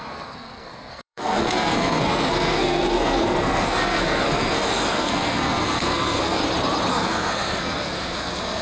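Steady rushing background noise, with a sudden brief drop-out a second in and two faint clicks later on.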